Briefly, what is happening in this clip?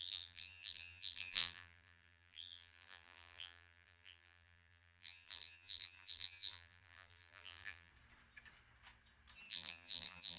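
Caged bar-winged prinia (ciblek) singing.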